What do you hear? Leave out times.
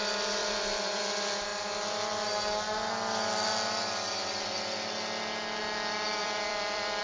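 DJI Phantom Vision+ quadcopter hovering close by: its four propellers give a steady, loud buzzing whine made of several pitches that wobble slightly as it holds position.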